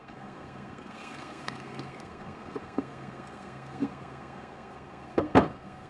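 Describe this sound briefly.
Over a steady low hum, a few light clicks and knocks of something being handled.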